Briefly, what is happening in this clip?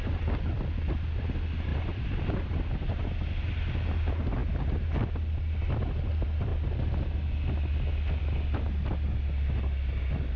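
Heavy wind buffeting the microphone of a camera on a moving motorcycle, with a steady low rumble from the bike's engine underneath.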